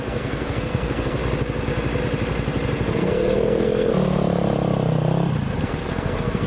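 Motorcycle engines riding at low speed: an evenly pulsing engine note that builds in loudness, with a stronger note rising in pitch from about three seconds in as the bikes pull away.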